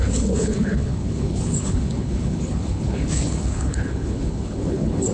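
Low wind noise on the microphone, with light rustling and a few soft clicks from grass and undergrowth brushing past while someone walks.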